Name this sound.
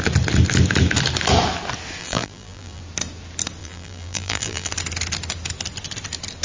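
magnetic balls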